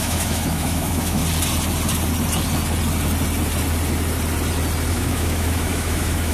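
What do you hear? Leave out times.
Tractor-mounted combine harvester, a Standard TSC-513 on a John Deere tractor, running steadily while it cuts and threshes a crop. Its engine gives a loud, deep drone beneath a constant wash of noise from the cutter and threshing machinery.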